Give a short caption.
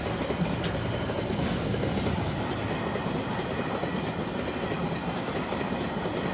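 KiwiRail freight train passing close.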